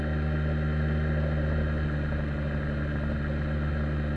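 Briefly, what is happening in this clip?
Outboard jet motor pushing an inflatable boat along at speed, running steadily.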